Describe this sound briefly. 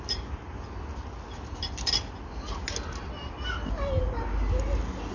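Handling noise: a few sharp clicks and light clinks as flowering dill stems are snapped and a large glass pickling jar is touched, over a steady low rumble.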